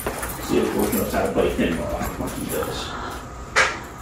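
A dog whining softly in short, wavering sounds, then a single sharp click near the end.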